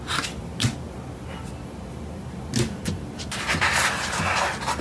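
A few light taps, then a sheet of watercolour paper rustling in the second half as it is lifted and turned over on the pad.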